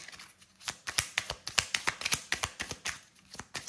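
A deck of oracle cards shuffled by hand: a quick run of crisp papery flicks and slaps, with a brief pause about half a second in.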